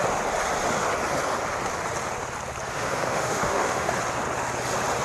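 Small fishing boat's motor running steadily with a low hum, under wind buffeting the microphone and water rushing past.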